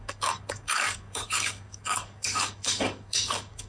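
Crunchy chewing of a crispy fried rice cracker (guoba): a steady run of short crunches, about two or three a second.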